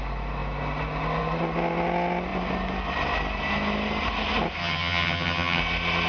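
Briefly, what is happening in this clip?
Open-cockpit sports racing car's engine at race pace, heard from the cockpit: the revs climb repeatedly through the gears and drop away on lifts and downshifts, with a steady rush of wind and road noise underneath.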